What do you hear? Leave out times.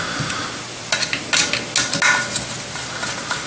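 Hex driver working the heating-element flange bolts on an Olympia Cremina espresso-machine boiler: light metallic ticks and clinks of tool on bolt heads.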